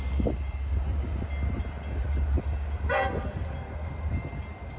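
Train running with a steady low rumble, and one short horn toot about three seconds in.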